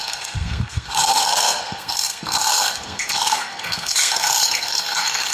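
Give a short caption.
Chain hoist on a gantry crane being worked by hand.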